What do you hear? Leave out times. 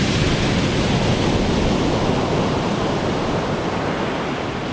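Big ocean waves crashing on the shore, the surf swelling and ebbing in long surges.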